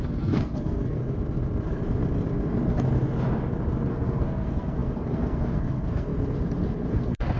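Steady low road rumble of tyres and engine, heard from inside a moving vehicle at highway speed. It briefly cuts out a little past seven seconds in.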